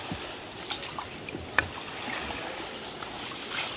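Wooden boat being paddled through shallow water: faint swishing and lapping from the paddle strokes, with a few light knocks.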